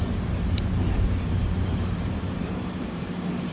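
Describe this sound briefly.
Metal clicks and snaps of a Leatherman Wave+ multitool being handled, its tools folded open and shut.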